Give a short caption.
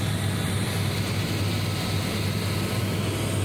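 Helicopter in flight heard from inside the cabin: a loud, steady low drone of the rotor and engine.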